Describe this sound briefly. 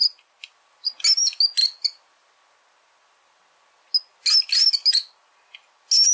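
Small rodent squeaking.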